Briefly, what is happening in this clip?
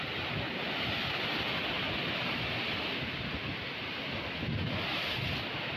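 Heavy storm surf churning and breaking close by, with wind buffeting the microphone.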